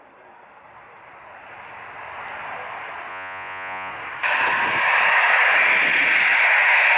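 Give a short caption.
Fixed-wing airliner's engines, an even rushing noise that grows steadily louder as the aircraft approaches.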